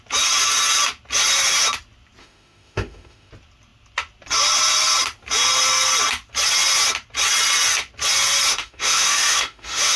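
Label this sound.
electric drill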